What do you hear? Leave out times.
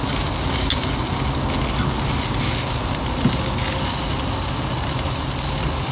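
Chicken drumsticks sizzling on a grill over a burning wood fire: a steady hiss.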